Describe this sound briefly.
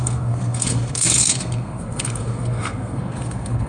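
Injection-moulded plastic model-kit sprue handled and set down on a cutting mat: a run of light plastic clicks and clatter.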